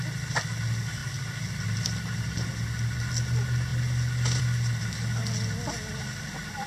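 Low, steady engine hum, swelling through the middle and dropping off about six seconds in, with a few soft hen clucks near the end.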